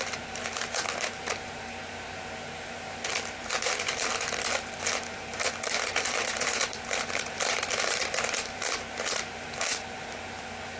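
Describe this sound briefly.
A 3x3 speedcube being turned fast by hand: its plastic layers clicking and clacking in quick bursts of turns.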